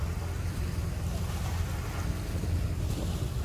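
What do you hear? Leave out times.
Steady low engine rumble from a pickup truck pulling a boat trailer up a ramp, mixed with wind buffeting the microphone.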